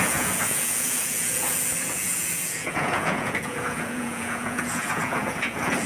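SANY excavator engine and hydraulics running under load, heard from the operator's cab, as the bucket teeth scrape and dig into broken quarry rock, with irregular rock clatter and grinding.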